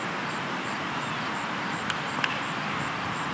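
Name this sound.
ambience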